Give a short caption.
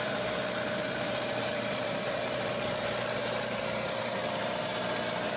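Diesel engine of a 1967 Caterpillar 955K crawler loader running steadily.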